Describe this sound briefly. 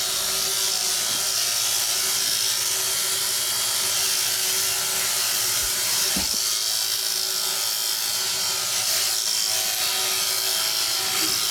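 Electric sheep shears running steadily while shearing a sheep: a constant motor buzz from the handpiece as the cutter works through the fleece.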